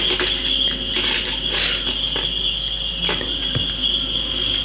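Fingers stirring raw milk and almond oil in a small steel bowl: soft, scattered scrapes and taps against the metal, over a steady high-pitched whine.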